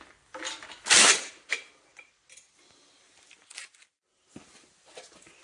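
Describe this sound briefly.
Scattered light metallic clinks and knocks as tools and parts are handled while the turbocharger and cast-iron exhaust manifold are worked free and lifted off the engine.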